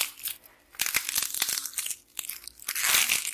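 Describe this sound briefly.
Churro-shaped clay toy cracking and tearing open as hands pull and squeeze it: its dried crust breaks away from the soft white clay inside in repeated crackling bursts.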